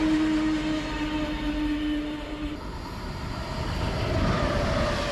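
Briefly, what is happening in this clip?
Deutsche Bahn ICE high-speed train approaching and running past along the platform.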